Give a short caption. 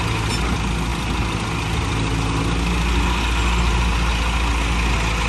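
Diesel engines idling steadily: a Massey Ferguson 385 tractor and a Hitachi excavator, whose arm is swinging.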